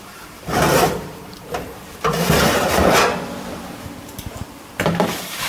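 A built-in oven door is opened and a metal baking tray slides out along the oven rails with a few sharp metallic clicks, then another clatter near the end.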